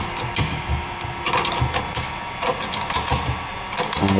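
Wrench clicking and clinking on the bolts of a bearing puller as it is snugged down around a crankshaft main bearing in a two-stroke crankcase: about a dozen sharp metallic clicks at an uneven pace.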